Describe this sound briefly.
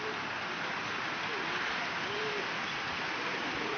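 Pigeons or doves cooing.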